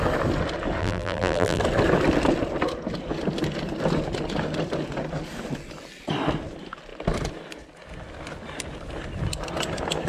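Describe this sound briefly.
Mountain bike riding over rough, rocky singletrack: a constant rush of tyres on dirt and rock with many sharp rattles and knocks from the bike shaking over the stones.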